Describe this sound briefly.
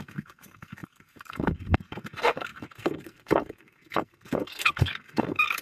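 A knife sawing and cutting through a pumpkin's rind and flesh close to the microphone: many short scraping strokes in quick runs, with brief pauses between.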